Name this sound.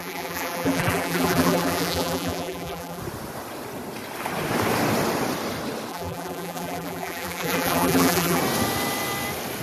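ocean waves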